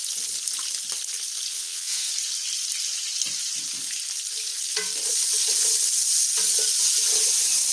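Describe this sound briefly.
Beef with sliced onions and green peppers sizzling in an aluminium pot, with a wooden spoon scraping and knocking against the pot as it is stirred.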